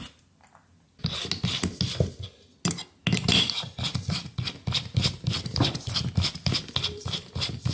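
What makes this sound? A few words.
drill chuck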